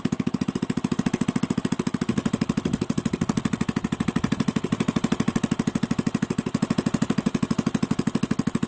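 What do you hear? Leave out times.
Honda Karisma 125's single-cylinder four-stroke engine starting up and running at a steady idle with an even, fast beat. This is its first test run after the cylinder block and rings were replaced to cure oil smoke caused by stuck oil rings.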